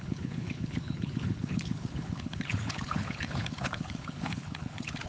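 Shallow muddy water splashing and sloshing in short, irregular strokes as hands and bare feet work through it, over a steady low rumble.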